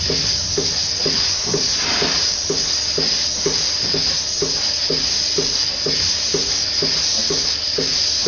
Halenfeld, Buchet, Deutschland - Eine Kuh wird automatisch gemolken /
Eine Kuh steht im Melkroboter und wird um 11 Liter Milch erleichtert.
One cow in the milking robot be pumped 11 liters of milk.